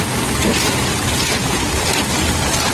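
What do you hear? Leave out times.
330T automatic kraft paper bag making machine running.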